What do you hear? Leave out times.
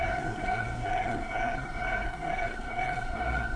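Keisei 3000-series electric train standing at the platform, giving off a steady electrical whine at several pitches over a low rumble.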